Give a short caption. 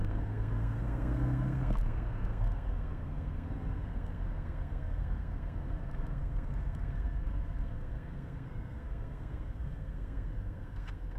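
Car engine and road noise heard from inside the cabin while driving in city traffic.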